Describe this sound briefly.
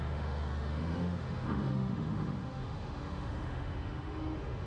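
Semi trucks' diesel engines running.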